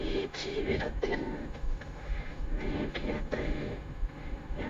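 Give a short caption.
A person whispering in short breathy phrases, with a few light clicks in between.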